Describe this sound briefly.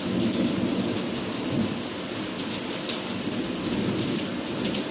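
Thunderstorm: steady rain hissing, with rolling rumbles of thunder.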